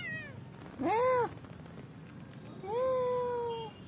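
Tabby-and-white kitten meowing: the falling end of one meow, then a short loud meow that rises and falls about a second in, and a longer, slightly falling meow about three seconds in.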